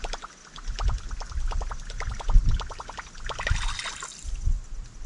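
A lure being reeled in on a rod and reel: a rapid, even ticking for the first three seconds or so, ending in a short splashy hiss near four seconds as the lure comes up out of the water. Low thumps of handling run underneath.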